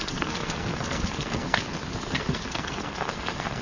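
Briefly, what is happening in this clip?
Heavy rain falling, with water dripping and splattering on hard surfaces in scattered irregular clicks.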